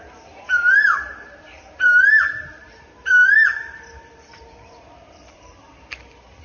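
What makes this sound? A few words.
bird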